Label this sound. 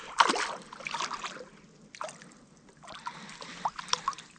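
fish splash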